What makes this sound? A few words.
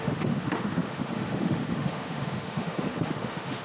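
sailboat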